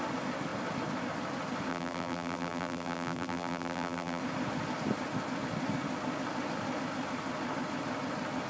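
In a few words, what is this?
truck engine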